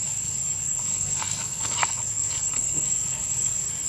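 Dry leaf litter crackling and rustling as a long-tailed macaque moves and forages, with a cluster of crackles in the middle and one sharp snap about two seconds in. Under it run a steady low rumble and a constant high thin whine.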